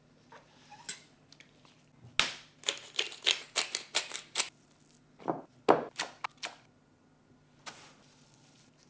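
Close-miked food prep: gloved hands patting and pressing a raw salmon fillet, working it through salt and then panko breadcrumbs, in quick runs of crisp crunches and slaps over a faint low hum.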